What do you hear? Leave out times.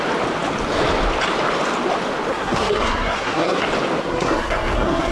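Silty Paria River running high with spring snowmelt, a steady rushing of water.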